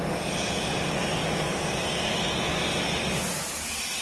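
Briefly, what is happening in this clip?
REU 1326 ATC CNC router running steadily with a hiss, its head traversing the gantry over an empty table.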